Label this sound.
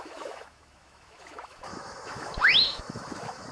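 water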